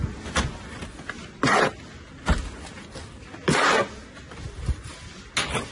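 Plastering trowel working wet mortar onto a wall: about six short scraping strokes, the longest and loudest about one and a half and three and a half seconds in.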